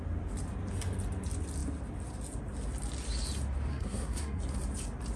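Silicone spatula working an egg yolk into thick, sticky cooked-flour dough in a glass bowl: faint, irregular squishing and soft scraping strokes.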